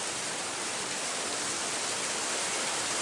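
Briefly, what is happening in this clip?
Steady rush of a mountain stream tumbling through a narrow rock gorge.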